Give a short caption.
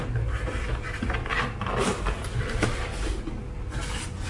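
A cardboard box being opened by hand and its paper manual pulled out.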